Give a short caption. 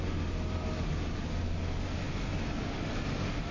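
UAZ off-road vehicle's engine running under load, with rumble and rattle from a rough mountain track, heard from inside the cab.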